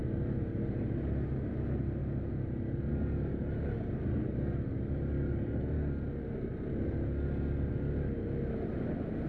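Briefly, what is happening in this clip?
Yamaha Grizzly 700 ATV's single-cylinder engine running while riding, its pitch rising and falling with the throttle.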